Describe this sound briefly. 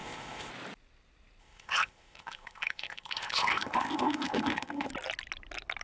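Steady babble of a shallow mountain stream.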